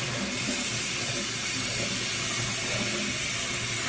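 Hot-water tap running steadily, an even hiss of pouring water.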